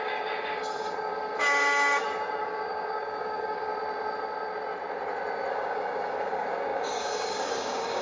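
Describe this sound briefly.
Model Class 59 locomotive's DCC sound decoder playing a recorded diesel engine idling steadily through a small speaker.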